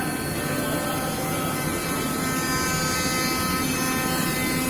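Sinajet flatbed CNC cutting machine running as it cuts KT foam board: a steady mechanical hiss and whine of its motors, with several held tones and no breaks.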